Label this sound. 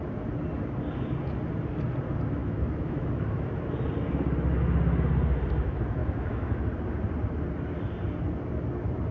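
background rumble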